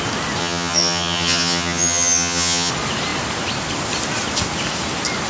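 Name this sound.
bird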